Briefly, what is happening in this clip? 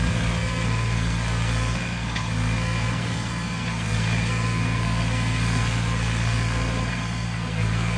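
Sany SY50U mini excavator's diesel engine running steadily.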